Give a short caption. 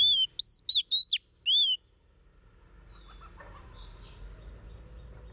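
Female oriental magpie-robin calling.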